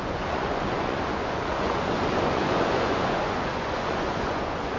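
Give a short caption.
Ocean waves washing up a sandy beach.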